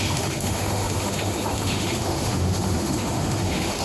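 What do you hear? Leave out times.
Water trickling steadily, with faint scattered ticks.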